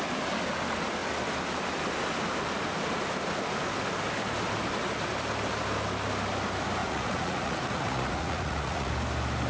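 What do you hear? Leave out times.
Small waterfall and stream rushing steadily.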